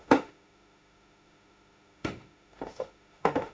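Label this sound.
kitchenware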